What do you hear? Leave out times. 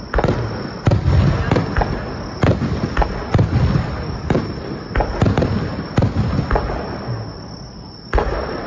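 Aerial firework shells bursting in a rapid, continuous series of sharp bangs, many coming in tight clusters, each trailing off in a low rumble.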